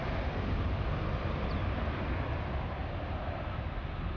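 Jet airliner engines running, a steady loud roar heaviest in the low rumble, easing slightly toward the end.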